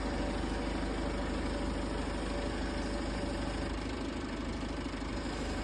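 Flatbed truck's engine idling steadily with an even pulse.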